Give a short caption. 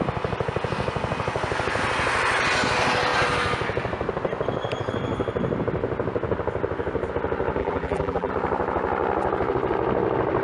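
Two two-bladed Huey-type military helicopters in flight, their rotors beating steadily and growing louder as they pass.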